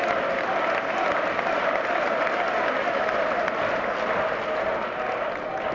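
A chamber full of House members applauding, steady sustained clapping with voices mixed in, easing off near the end.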